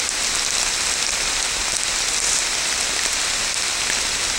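Moderate rain falling steadily in woodland, an even hiss with scattered sharp ticks of single drops hitting close by.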